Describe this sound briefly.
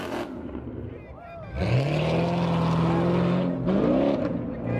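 Muscle-car engines during burnouts, with tyres squealing as they spin.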